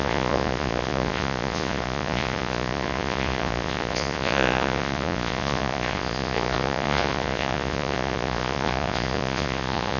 Daren St., Tamsui District - old community Night
old community Night, Traffic Sound, The distant sound of fireworks
Zoom H2n MS +XY
New Taipei City, Taiwan